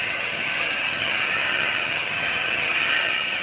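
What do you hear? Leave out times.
Handheld electric rotary car polisher running with a steady high whine as its pad buffs the car's painted body panels.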